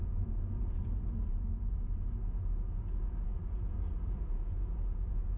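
Steady low rumble of a diesel car driving on a motorway, heard from inside the cabin: engine and tyre noise.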